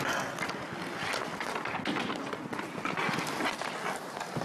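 Inline hockey skate wheels rolling on an asphalt rink, with irregular sharp clacks of sticks and puck.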